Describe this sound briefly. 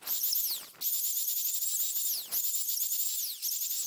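Handheld electric planer cutting, chamfering the edge of a round timber post. It runs as a string of short passes with a high whine that dips in pitch as the blades bite, with brief breaks between passes.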